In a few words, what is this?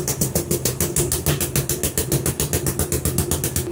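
sieve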